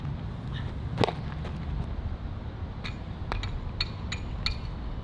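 Scattered sharp pops and cracks of baseballs striking gloves and bats during infield practice. The loudest comes about a second in, and a quicker run of pops follows near the end.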